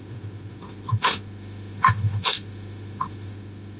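Typing on a computer keyboard: about half a dozen irregular keystrokes, a few quick clicks at a time, over a low steady hum.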